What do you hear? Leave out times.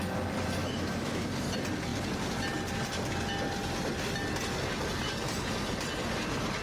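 EMD SD10 diesel locomotive of the Milwaukee Road passing close by with its train, engine running and wheels clattering over the rail joints.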